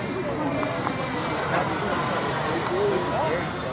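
Four electric ducted fans of a Freewing AL-37 RC model airliner in flight, making a steady high whine that eases slightly lower in pitch, with faint spectator chatter underneath.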